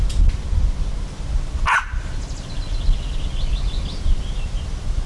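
Wind rumbling on the microphone, with a single sharp dog bark about two seconds in and a faint run of quick high chirps after it, like small birds twittering.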